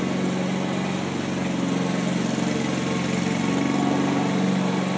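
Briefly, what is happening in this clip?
Honda walk-behind lawn mower's single-cylinder four-stroke engine running steadily under load as it is pushed across the grass cutting, its level swelling and easing a little as it moves.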